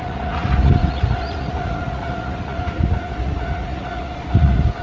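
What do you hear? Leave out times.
Japanese railway level crossing alarm sounding, one steady high tone held throughout, with irregular low gusts of wind on the microphone.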